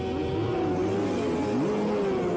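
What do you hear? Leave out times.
Racing motorcycles on a start grid: a low idling rumble.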